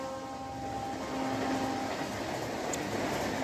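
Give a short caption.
Electric locomotive's horn sounding as the train passes at speed.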